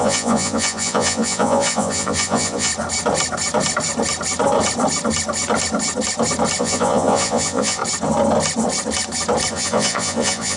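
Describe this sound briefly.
Roland EGX-350 engraving machine raster-engraving a fountain pen barrel: a fast, steady stream of mechanical ticking as the tool works across the pen.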